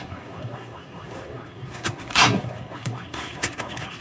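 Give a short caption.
Kitchen knife slicing a carrot into rounds on a stone slab.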